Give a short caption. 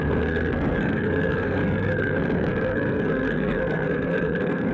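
Constant wind rush and road noise picked up by a bicycle-mounted action camera at racing speed, a loud, steady, unchanging hum and rumble.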